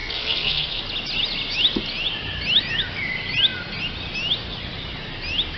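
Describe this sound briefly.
Many small birds chirping and singing, short quick high calls overlapping densely, over the steady hiss of a trail camera's microphone.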